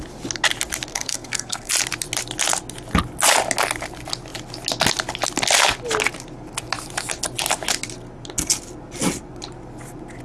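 Wrapper of a baseball card pack being torn open and crumpled by hand: a run of sharp crinkles and crackles, loudest around the middle, thinning out near the end.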